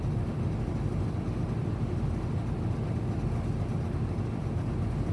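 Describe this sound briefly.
Diesel engine of a Hino Blue Ribbon city bus idling steadily, heard from inside the passenger cabin.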